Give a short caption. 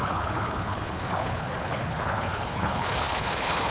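Bicycle freewheel ticking as the bike coasts: a fast run of clicks that slows and spaces out until it stops. Before it, a steady hiss of street background.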